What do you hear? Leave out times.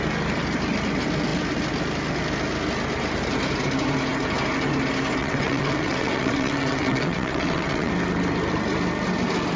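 ZID-4.5 single-cylinder engine running steadily, turning the screw cone of a log splitter while logs are pushed onto the cone and split.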